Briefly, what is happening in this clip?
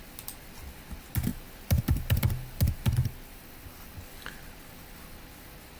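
Typing on a computer keyboard.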